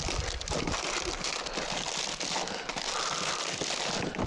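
Hands rummaging through plastic-packed fishing tackle on a kayak deck to find pliers: crinkling of plastic packaging with scattered clicks and knocks.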